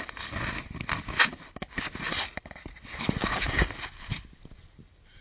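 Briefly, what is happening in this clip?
A hooked snook thrashing and splashing at the surface beside the boat as it is grabbed by hand.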